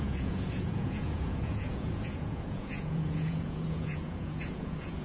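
Gillette 7 O'Clock double-edge safety razor with a Topaz Platinum blade, on its second use, scraping through lathered stubble in short strokes. The strokes come about two or three a second and thin out toward the end.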